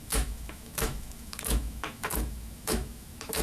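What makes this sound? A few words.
fingernails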